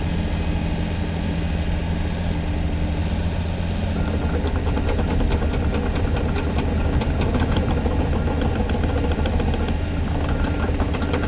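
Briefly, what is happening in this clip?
Komatsu PC55MR-3 midi excavator's diesel engine running under load.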